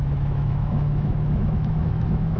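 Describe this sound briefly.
Mazda MX-5 NC's swapped-in 2.5-litre engine running hard on track.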